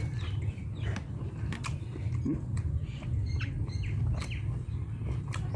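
A person chewing a mouthful of boiled pork fat, with small clicks, while birds chirp around. A short low call rises about two and a half seconds in.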